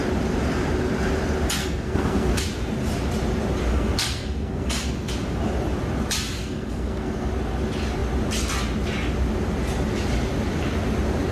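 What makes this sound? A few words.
rolling mill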